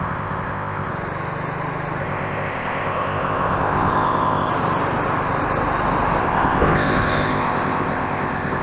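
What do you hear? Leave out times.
Motorcycle engine running while riding slowly, its pitch rising and falling as the throttle changes, over a steady rush of wind and road noise.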